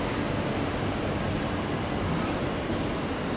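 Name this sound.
traffic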